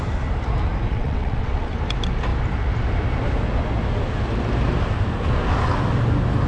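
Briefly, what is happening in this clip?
City road traffic: cars driving along a multi-lane avenue, a steady low rumble of engines and tyres.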